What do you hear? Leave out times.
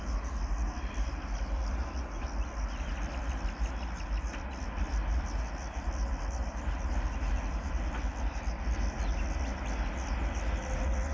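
Crickets chirping in a steady high trill over a steady low rumble.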